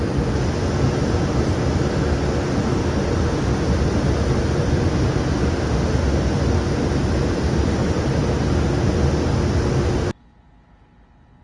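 Cooling blowers of a JR Freight EH200 electric locomotive running at full speed after start-up: a loud, steady rush of air over a low rumble. It cuts off abruptly about ten seconds in, leaving only faint background.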